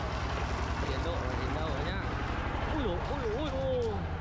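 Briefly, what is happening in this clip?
Concrete mixer's engine running steadily, with people talking and calling over it.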